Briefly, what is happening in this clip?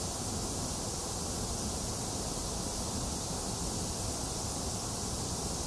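Steady white noise for baby sleep: an even, unchanging hiss with no drops, clicks or breaks, a little weaker in the upper middle range.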